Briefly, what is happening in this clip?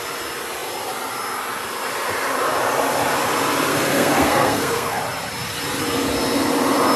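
AEG Hygienic 5000 cordless stick vacuum running, its brush nozzle pushed along a hard floor and into edges.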